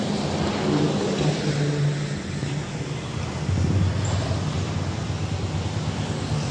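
Street traffic: a steady roar of passing vehicles, with engine hum swelling about half a second in and again around three and a half seconds in.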